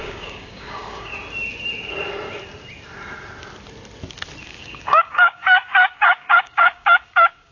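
A hunter's mouth-blown turkey call sounding a run of about nine loud yelps, about four a second, calling like a hen to draw in a gobbler. The run starts about four and a half seconds in and lasts a little over two seconds.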